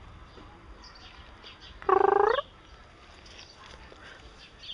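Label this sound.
cat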